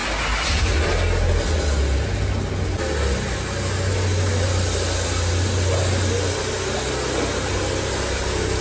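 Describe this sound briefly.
Car engine running.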